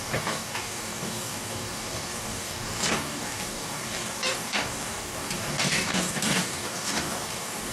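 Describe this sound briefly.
Thin steel panels and the wire cooking grate of a flat-pack portable fire pit grill being handled and slotted into new positions: scattered metal clanks, clicks and scrapes, some louder than others, over a steady background hiss.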